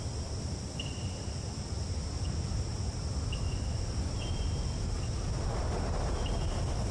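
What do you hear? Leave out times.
Insects singing in a steady, high, even drone.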